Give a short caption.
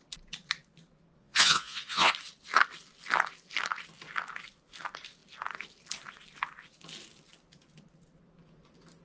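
Dry carved soap pieces crushed and squeezed by hand into flakes: dense, crisp crackling and crunching.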